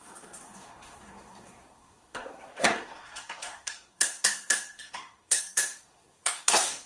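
Hot water poured from an electric kettle into a coffee mug, a soft rushing for about three seconds. Then a run of about ten sharp clinks and knocks: the kettle set back down, and a spoon clinking against the mug as the coffee is stirred, some strikes ringing.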